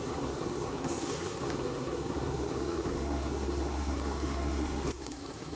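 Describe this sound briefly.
Steel muffler tubes clanking and knocking as they are handled and worked at a shop machine, over a steady machine hum.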